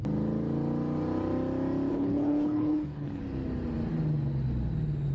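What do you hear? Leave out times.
Ford 4.6 modular V8 with a Pypes exhaust, heard from inside the car on a test drive. It rises in pitch under acceleration and drops back several times.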